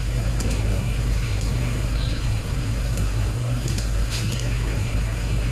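Computer mouse clicking, about eight short sharp clicks scattered irregularly, some in quick pairs, over a steady low electrical hum.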